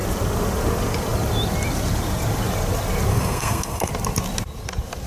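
Insects buzzing in a meadow over a steady low rumble, with a few sharp clicks about three and a half seconds in.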